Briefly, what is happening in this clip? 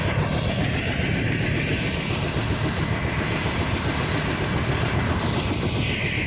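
Helicopter running on the ground with its main rotor turning: a loud, steady turbine and rotor din with a rapid blade chop.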